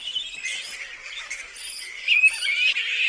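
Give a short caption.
A roosting colony of flying foxes (fruit bats) screeching and chattering.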